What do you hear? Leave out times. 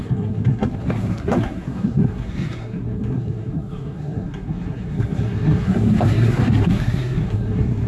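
Toyota FJ Cruiser's V6 engine running at low speed on a rough dirt trail, heard from inside the cab, with scattered knocks and rattles as the truck bumps along. The engine swells louder a few times as it pulls through the ruts.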